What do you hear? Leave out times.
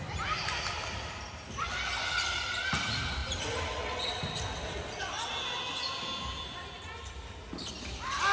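Indoor volleyball rally.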